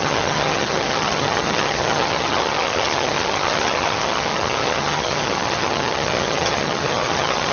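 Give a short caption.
Steady rush of fast-flowing floodwater in a swollen river.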